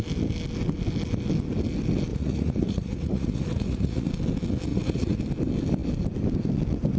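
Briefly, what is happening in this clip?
Heavy wind noise from a motorcycle helmet-mounted camera at road speed, a steady low rumble with a motorcycle engine running faintly underneath.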